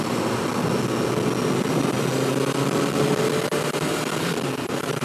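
Motorcycle engine running at a steady road speed, mixed with wind rush, picked up by a microphone inside the rider's helmet.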